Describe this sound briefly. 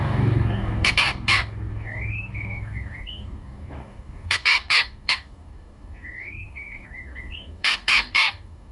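Female white-rumped shama calling.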